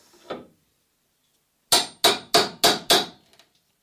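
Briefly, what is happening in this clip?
Hand tools working a wooden boat hull loose from its building jig where glue has stuck it to the stringers.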